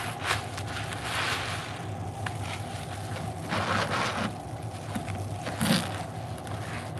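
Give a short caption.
Soapy sponges, a green smiley-face scrub sponge and round yellow sponges, squeezed in gloved hands over a bucket of sudsy water.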